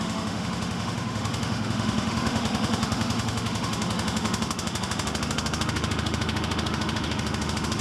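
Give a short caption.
Small wooden fishing boat's engine running steadily under way, a rapid knocking beat over the rush of water and wind.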